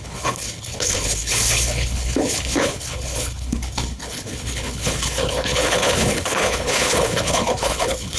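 Hands rummaging in a cardboard box: rustling and scraping of cardboard, with scattered light clicks and knocks.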